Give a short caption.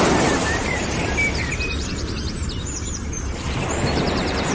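Steady outdoor-style background noise with small birds chirping over it.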